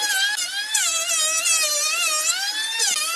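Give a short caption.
Electric hand planer running under load, a high motor whine that keeps sagging in pitch and rising again as the blades bite into the wood and free up on each stroke.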